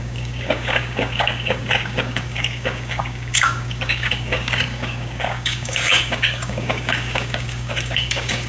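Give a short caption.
Close-miked eating of a seafood boil: wet chewing and mouth sounds, with scattered sharp clicks and snaps as king crab legs are handled and the meat is pulled from the shell.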